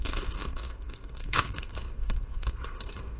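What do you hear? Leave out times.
Foil wrapper of a trading card pack crinkling and tearing as it is pulled from the box and ripped open, a dense run of irregular crackles.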